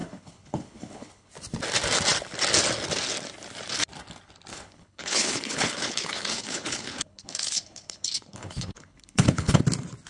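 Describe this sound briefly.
Unboxing noises in irregular bursts: a cardboard box being opened, packing tape tearing, and bubble wrap and plastic bags of glass marbles crinkling as they are pulled out, with a few dull thuds of the box being handled.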